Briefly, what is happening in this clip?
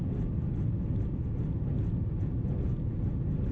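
Diesel locomotive running with a steady low rumble as it rolls along the track, with faint, evenly spaced clicks.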